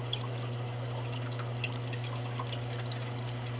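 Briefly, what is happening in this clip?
Aquarium airline bubbling at the water surface, a steady trickling with many small pops of bursting bubbles, over a steady low hum.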